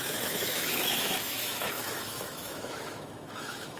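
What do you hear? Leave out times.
Brushless electric motor of a HobbyKing Rattler 1/8-scale 4WD RC buggy on a 2S battery, whining up and down in bursts of throttle, with its tyres scrabbling over hard dirt and dry leaves.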